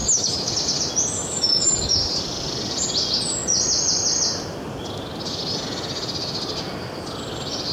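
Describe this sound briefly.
Songbirds singing: a varied run of high chirping phrases, quick trills and short gliding notes, broken by brief pauses, over a faint steady hiss.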